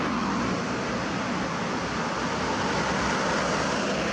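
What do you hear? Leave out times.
Road traffic: a heavy diesel truck and motorbikes driving past.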